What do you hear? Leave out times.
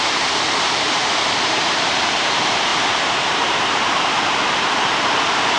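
Steady rush of water from a weir waterfall, a continuous hiss that slowly grows a little louder.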